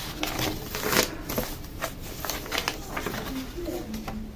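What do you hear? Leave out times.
Soft rustling and crinkling of paper as the pages of a handmade junk journal are handled and turned, with a few light scrapes and taps of paper.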